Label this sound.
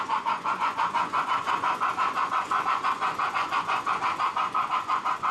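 model train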